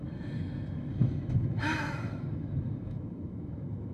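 Low, steady engine and road rumble inside a Citroën van's cabin as it drives slowly, with a short breathy gasp or exhale about two seconds in.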